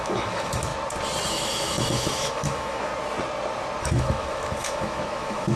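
Scattered light clicks and taps of small screws and a tiny FPV camera body being handled on a silicone work mat, with sharper knocks about four and five and a half seconds in. A faint steady hum runs underneath.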